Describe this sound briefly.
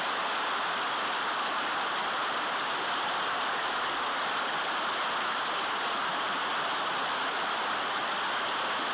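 Rushing mountain water: a loud, even noise that holds steady without change.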